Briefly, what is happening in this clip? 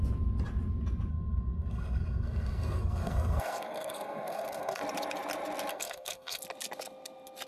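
Unboxing noises: cardboard packaging scraping and rustling.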